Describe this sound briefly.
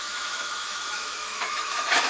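Steam locomotive No. 5 Hamra, a narrow-gauge 0-4-4-0, standing with a steady hiss of steam.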